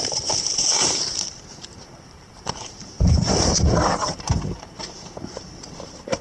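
Cardboard packaging being handled and opened, a rustling, scraping hiss with a few clicks that dies away in the first second and a half. About three seconds in comes a short bout of rumbling handling noise as the camera is moved, followed by a few faint clicks.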